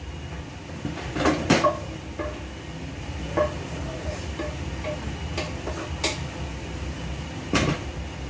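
Spatula knocking and scraping against a cooking pan as food is stirred and scraped out onto a plate: about six separate clanks, over a steady low rumble.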